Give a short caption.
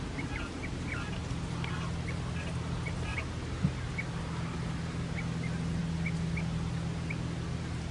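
Three-week-old Japanese (Coturnix) quail chicks peeping: short, high chirps scattered throughout, over a low steady hum.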